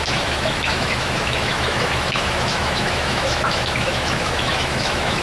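Light rain: scattered raindrops ticking at irregular intervals over a faint steady hiss.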